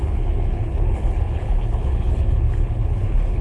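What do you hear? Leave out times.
Steady low rumble of a moving passenger train heard from inside the carriage, its wheels running on the rails.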